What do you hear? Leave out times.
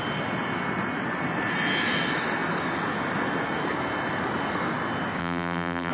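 Small electric RC helicopter (Nine Eagles Solo Pro) in flight.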